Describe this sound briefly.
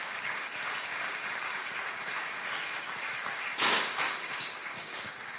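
Audience applauding steadily.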